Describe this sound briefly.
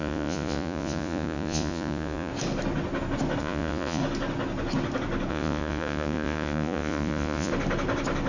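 An Aussiedoodle panting steadily while being groomed, with many short, sharp snips of grooming scissors trimming the hair around its paws, over a steady low hum.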